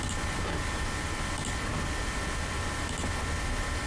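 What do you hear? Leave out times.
Computer mouse clicks and keyboard keystrokes.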